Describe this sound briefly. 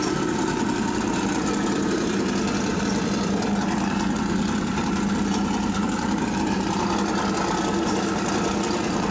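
Race-prepared C6 Corvette's engine idling loudly and steadily, just after being started.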